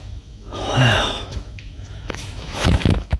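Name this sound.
voice and knocks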